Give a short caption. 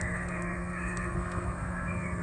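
Shallow rocky stream rushing steadily over stones, with birds calling in many short chirps throughout.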